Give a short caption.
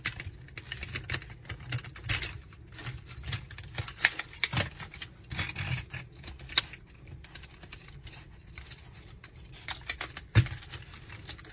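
Small plastic parts of a transforming robot toy figure clicking and clacking as they are swung, folded and snapped into place by hand.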